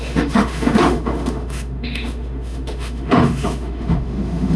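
Metal fork clinking and scraping against a plate while mixing rice, a few light knocks with one sharper clack about three seconds in.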